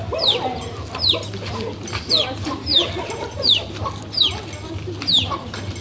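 Chickens clucking, with a short, high, falling call repeated about once a second.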